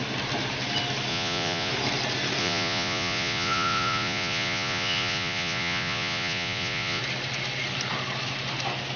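N-scale model passenger train running on curved module track: a steady low running hum over even rail and room noise.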